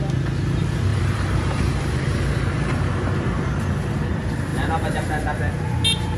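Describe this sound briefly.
Street traffic with a motor vehicle engine running steadily and faint voices in the background.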